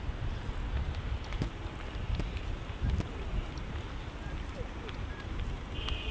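Wind rumbling on the microphone of a moving bicycle. About six seconds in, a vehicle horn sounds one long, steady blast that is still going at the end.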